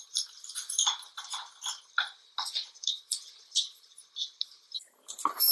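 Small metallic clicks and ticks of screws and a steel mounting plate being handled and fitted by hand to a chair seat. Near the end comes a louder metal clink that rings briefly.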